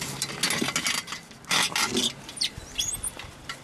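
Irregular rustling and scuffing noises, with a brief high bird chirp about three seconds in.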